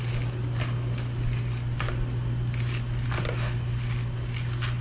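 Hands pulling apart and rubbing shredded kunafa dough in a plastic basin, giving scattered soft crackles and ticks over a steady low hum.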